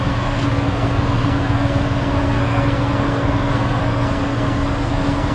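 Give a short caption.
Steady engine drone with a constant low hum, heard on the car deck of a docked catamaran ferry whose machinery is running at berth.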